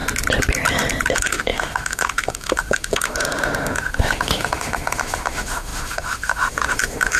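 Fingernails tapping and scratching close on an ASMR microphone, a quick, irregular run of crisp clicks.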